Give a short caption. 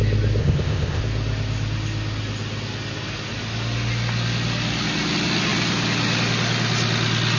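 Turbocharged BMW S52 straight-six engine of an E36 M3 idling steadily through its custom exhaust, running on a newly fitted standalone ECU.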